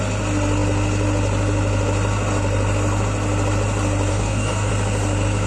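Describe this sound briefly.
JCB 3DX backhoe loader's four-cylinder diesel engine running steadily while the machine digs, its low note growing louder and softer in stretches as the load changes.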